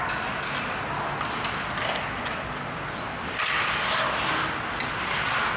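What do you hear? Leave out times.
Ice hockey play in an indoor rink: skates scraping on the ice.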